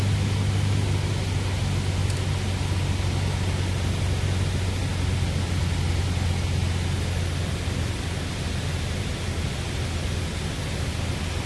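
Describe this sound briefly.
Piper Warrior's four-cylinder Lycoming engine and propeller droning steadily in the cockpit on final approach.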